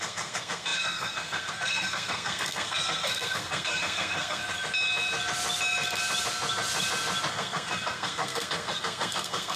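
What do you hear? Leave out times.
Two-foot-gauge steam locomotive working hard, its exhaust chuffing in a rapid steady rhythm.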